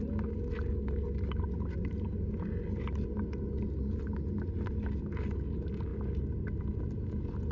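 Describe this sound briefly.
Water sloshing and gurgling heard with the microphone in or at the water.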